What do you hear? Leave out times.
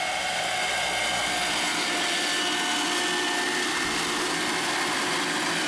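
Large electric RC scale helicopter with a four-blade main rotor, driven by an Align 850MX brushless motor, running with its rotors turning.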